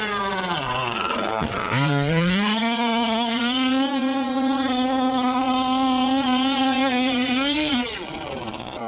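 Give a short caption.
Two-stroke petrol engine of a Losi 5ive-T 2.0 large-scale RC truck revving up and down.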